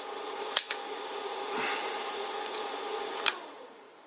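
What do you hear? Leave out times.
An old bench power supply running with a steady hum.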